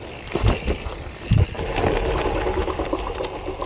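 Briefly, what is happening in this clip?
Gravel bike jolting over roots and logs on a dirt trail: a series of dull thumps with the frame and gear rattling, and the rear hub's freewheel clicking in between.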